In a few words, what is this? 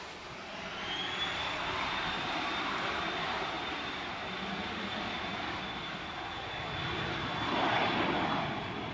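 jet engine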